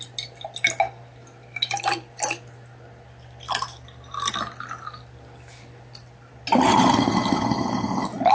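Water poured from a plastic bottle into a glass bong, splashing and gurgling down through its honeycomb percolators for about two seconds near the end. Before it come scattered light clicks and taps of the glass and the bottle being handled.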